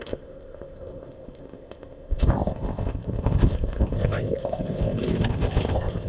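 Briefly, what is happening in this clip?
Underwater sound heard through an action camera's housing: scattered sharp clicks and crackles over a low water hiss.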